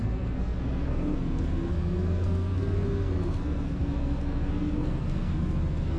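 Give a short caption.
Scania K230UB city bus under way, its DC9 diesel running under a steady drone while the ZF Ecomat 6HP504C automatic gearbox gives a high-pitched whine that climbs as the bus gathers speed.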